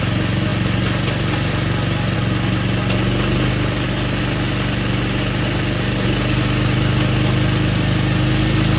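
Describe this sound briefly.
8 HP Little Beaver earth auger's small engine running steadily under load as the auger bores through root-filled ground.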